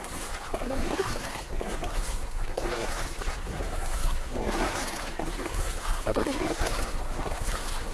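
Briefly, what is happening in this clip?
Kayak paddle strokes in calm water.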